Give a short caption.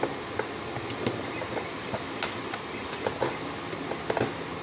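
Irregular light clicks and taps of hard plastic parts being handled and fitted together: the Nerf Stryfe blaster's plastic shell halves, over a steady hiss.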